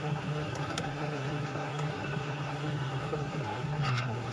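Motor drive unit of an MR on-load tap changer running through a tap change: its electric motor and gear train whirring steadily, with a few light clicks.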